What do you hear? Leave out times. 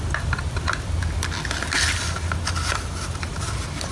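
A folded paper cassette insert rustling and a clear plastic cassette case being handled, with scattered sharp clicks and scrapes.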